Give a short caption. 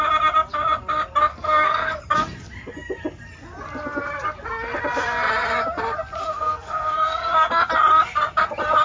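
Sweater gamefowl hens and rooster clucking and calling.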